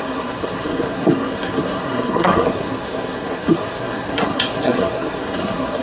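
Metal parts being handled and set down: a few separate knocks and clinks, the loudest about two seconds in and a small ringing cluster about four and a half seconds in, over a steady low hum.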